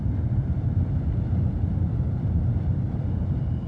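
Boiler gas burner firing: a steady low rumble.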